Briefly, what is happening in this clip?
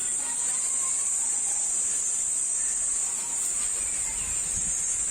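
Insects buzzing in one continuous, steady high-pitched drone.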